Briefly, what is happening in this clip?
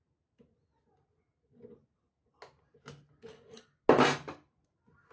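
Metal parts of a homemade pistol clicking and clacking as the lock is worked into its scrap-pipe receiver with pliers: several light clicks.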